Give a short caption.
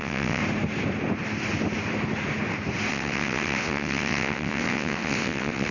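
Speedboat under way, its engine droning at a steady pitch beneath the constant rush of water and wind on the microphone.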